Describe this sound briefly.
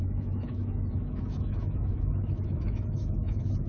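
Car engine and tyre rumble heard from inside the cabin while driving slowly over a rough, unpaved road, with scattered knocks and creaks from the bumps.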